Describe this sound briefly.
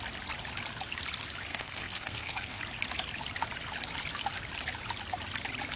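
Shallow forest creek trickling over stones: a steady babble of running water with many small plinks and drips.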